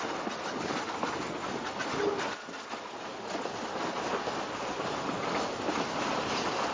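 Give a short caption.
Heritage train carriages running along the line, heard from a carriage window.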